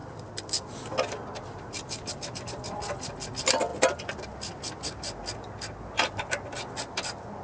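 Ratchet wrench clicking in short quick runs, several clicks a second, as parts are tightened back onto a pressure washer's small engine.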